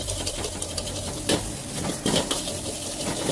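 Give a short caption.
Stainless steel ladle scraping and knocking against a wok in a quick, irregular rhythm as fried rice with egg is stirred, over a steady sizzle of the rice frying.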